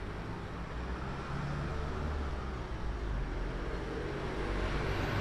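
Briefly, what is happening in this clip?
Road traffic on a street: a steady rumble of cars.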